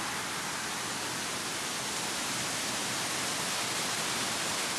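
Fast-flowing river water rushing with a steady hiss, the river running high and powerful.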